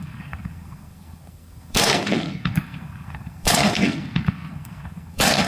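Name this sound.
AR pistol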